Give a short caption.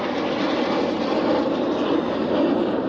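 Red Arrows BAE Hawk jets passing over in formation.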